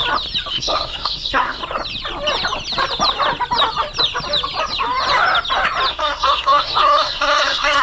Sound effects > Animals
250719 084648 PH Roosters chickens and chicks outdoor
Roosters, chickens and chicks, outdoor. Recorded in the surroundings of Santa Rosa (Baco, Oriental Mindoro, Philippines)during July 2025, with a Zoom H5studio (built-in XY microphones). Fade in/out applied in Audacity.
chicken, atmosphere, rooster, field-recording, farm, chick, feeding, chickens, soundscape, poultry, outdoor, Philippines, countryside, Santa-Rosa, roosters, feed, chicks, ambience